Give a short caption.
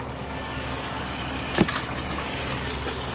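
A tow truck's engine idling steadily.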